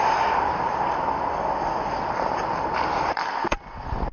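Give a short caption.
Ice hockey play heard from a goalie's helmet camera: skates scraping the ice and a few stick knocks over a steady arena hum. Late on, the sound cuts in and out with a quick run of sharp clicks.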